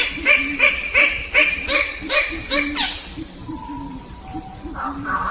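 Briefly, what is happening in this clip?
Tropical forest sound.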